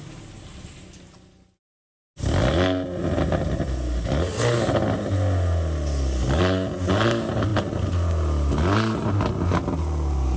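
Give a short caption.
Hyundai i30 N's turbocharged four-cylinder revved again and again through its modified exhaust, the revs climbing and falling back repeatedly, with sharp cracks between some of the revs.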